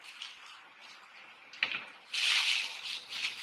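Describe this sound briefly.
Thin plastic shopping bags rustling and crinkling as they are handled.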